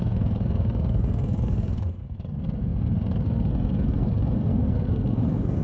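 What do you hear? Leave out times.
Rental go-kart engines running, heard from onboard a kart in a line of karts.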